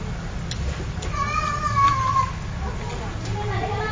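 A faint, high-pitched, drawn-out cry lasting about a second, starting a little after a second in and dropping slightly in pitch at its end.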